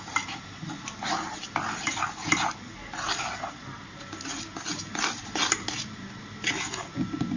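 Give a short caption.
A metal spoon stirring ground peanut and sesame powder into melted jaggery in a metal pot, with irregular, repeated scrapes and clinks of the spoon against the pot.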